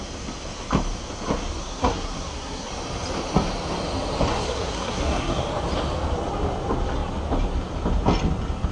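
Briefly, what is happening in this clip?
Steam-hauled passenger train, a saddle-tank locomotive and its coaches, rolling slowly past with the wheels clicking on the rails. The sound grows louder as the train draws level, with sharp irregular clicks over a steady rumble.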